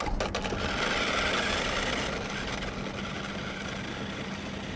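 Remote-control car with a small motor: a few clicks as it is set down, then the whirr of its motor and tyres on rough asphalt as it drives off, fading as it goes.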